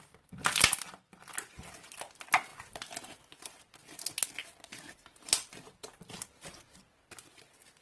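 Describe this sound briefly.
Thick green slime being stretched and squeezed by hand, giving irregular crackles and pops.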